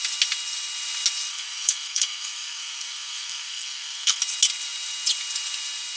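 Sparse sharp clicks and light knocks of pine boards being handled and set in place on plastic sheeting, the loudest pairs about one and a half and four seconds in, with smaller ticks near the end.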